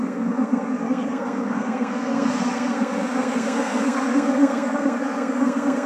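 Mass of honeybees buzzing in a steady droning hum that slowly grows louder, from a colony being shaken by hand into a wooden box hive.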